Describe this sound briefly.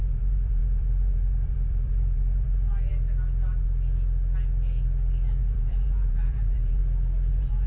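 Steady low rumble of a double-decker bus running, heard from inside on the upper deck.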